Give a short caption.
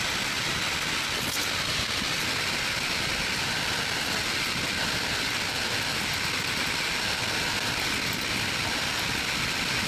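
Steady background noise, an even hiss with no pitch, broken by a few faint clicks.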